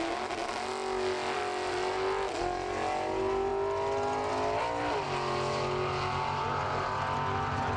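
Sedan drag-racing car's engine at full throttle, accelerating down the strip from the launch. Its note climbs and drops sharply at two gear changes, about two and four and a half seconds in.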